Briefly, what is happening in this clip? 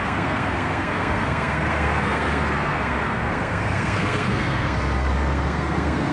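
Steady road traffic noise: cars passing on a busy multi-lane road, a continuous rush of tyres with a low engine rumble.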